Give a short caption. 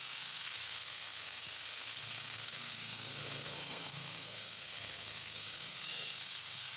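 Spiced pigeon meat sizzling in hot oil in a metal karai, being dry-fried (koshano) on high heat.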